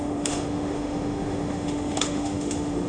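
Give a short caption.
A steady low hum with a few light clicks and ticks from handling the camera.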